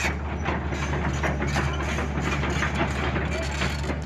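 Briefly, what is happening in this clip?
L&T Komatsu crawler excavator's diesel engine running steadily while its steel tracks clank and creak as it drives over the dirt, with frequent sharp knocks.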